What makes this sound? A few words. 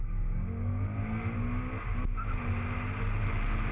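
car engine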